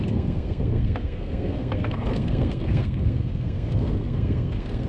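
Wind rushing over the microphone of a mountain bike rider's camera while the bike rolls fast over a dirt trail, with the ride's steady low rumble and scattered clicks and rattles from the bike over rough ground.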